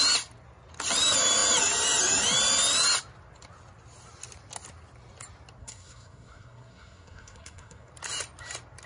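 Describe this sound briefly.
Ridgid cordless drill boring a pilot hole through a wooden timber.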